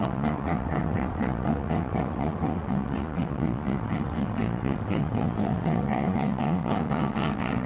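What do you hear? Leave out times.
A train running by.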